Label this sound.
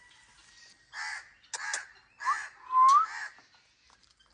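crow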